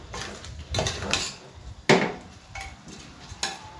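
A steel ladle stirring rice, lentils and greens in a metal pressure cooker pan, scraping against the pot in a handful of separate strokes, the loudest about two seconds in.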